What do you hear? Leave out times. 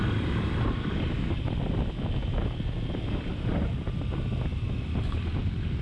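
Adventure motorcycle engine running steadily while riding, with scattered knocks from the rough ground and wind on the microphone.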